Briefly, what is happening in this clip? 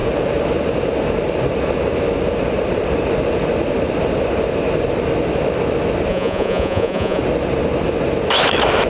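Steady drone of a KC-135 tanker in flight, heard inside the boom operator's pod, with a constant low hum under a hiss.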